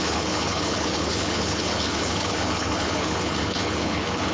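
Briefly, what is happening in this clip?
Butter sizzling and bubbling on a hot electric grill plate, a steady hiss.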